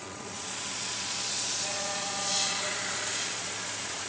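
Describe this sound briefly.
A 6 mm three-flute end mill in a CNC router spindle at 12,000 rpm side-milling an aluminium block.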